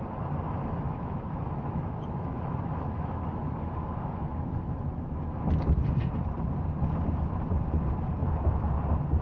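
Steady road and engine noise inside the cab of a moving pickup truck, growing louder with more low rumble about five and a half seconds in.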